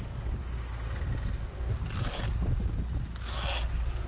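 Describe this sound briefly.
Bricklaying: a steel trowel scraping mortar on the board and along the face of perforated clay bricks, with scattered sharp clicks and knocks as bricks are set and tapped into place. A steady low rumble runs underneath.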